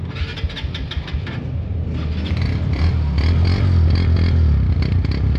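Honda CB150F's single-cylinder four-stroke engine being electric-started: the starter cranks it rapidly for about two seconds, then it catches and runs, getting louder, with a brief rise and fall in revs near the end.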